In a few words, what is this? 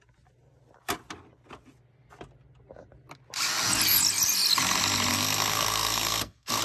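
impact driver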